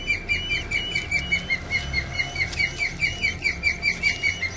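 Osprey alarm calling: a fast, even series of short, high whistled chirps, about five a second, that stops about four and a half seconds in. The calls are an alarm at an intruding osprey near the nest.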